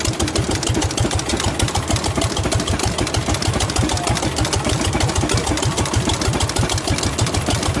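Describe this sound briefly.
Engine of an antique Avery tractor running steadily, with a rapid, even beat of firing strokes.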